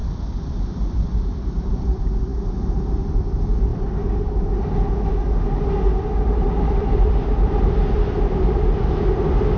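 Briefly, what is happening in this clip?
A Seoul Subway Line 2 train crossing the railway bridge.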